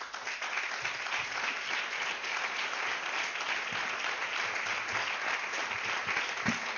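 A roomful of people applauding, the clapping starting suddenly and holding steady.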